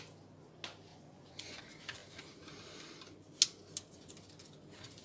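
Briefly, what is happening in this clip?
Scattered clicks and light knocks of plastic tubing and push-fit connectors being handled on an under-sink water purifier.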